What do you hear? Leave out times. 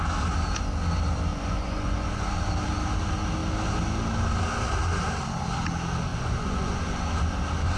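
Polaris Sportsman 550 ATV's single-cylinder engine running steadily at riding speed, mixed with wind rumble on the microphone.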